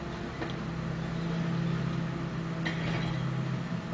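Rear-loader garbage truck's diesel engine and hydraulics running with a steady low hum while the rear cart tipper dumps a wheeled cart; the hum grows louder about half a second in and eases off just before the end. A brief clatter about three seconds in as the cart is emptied.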